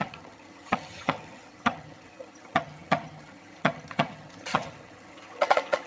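Sharp wooden clicks of drumsticks, roughly one a second and some in pairs, then a quick uneven run of clicks near the end.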